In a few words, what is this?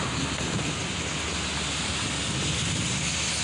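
rain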